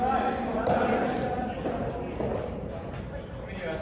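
A soft tennis racket hits the rubber ball once, a sharp pop about a second in, with a fainter knock about half a second later, amid players' voices.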